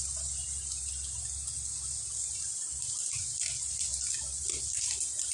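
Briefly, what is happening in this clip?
Instant noodles and sliced carrots sizzling quietly in a pan as the last of the cooking water cooks off.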